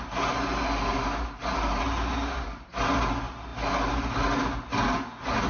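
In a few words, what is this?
drill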